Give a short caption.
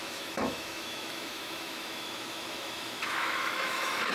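A computer giving off a steady high-pitched whine over a hiss, which the owner rules out as coming from the hard drive.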